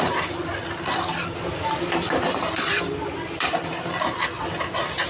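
A metal spoon stirring thick yoghurt-and-spice korma masala in an aluminium pressure cooker, scraping and knocking irregularly against the pot's sides and bottom.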